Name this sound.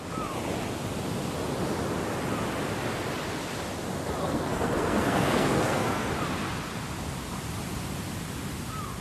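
ocean waves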